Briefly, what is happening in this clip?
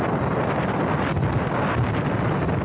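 Heavy wind buffeting on the microphone while riding a Royal Enfield Continental GT 650, with the bike's 648 cc parallel-twin engine running steadily beneath it at cruising speed.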